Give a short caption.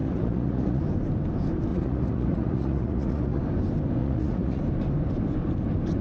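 Steady airliner cabin noise in flight: a constant low rumble and rush of engines and airflow.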